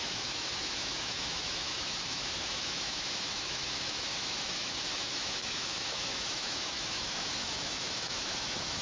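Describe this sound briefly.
Heavy rain pouring down in a steady, even hiss.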